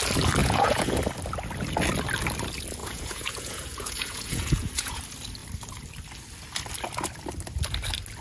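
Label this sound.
water splashing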